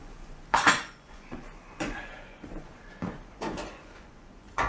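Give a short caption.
Sheet-metal clanks and knocks from an old gas range's steel stovetop being handled and lifted up: several sharp hits spread out.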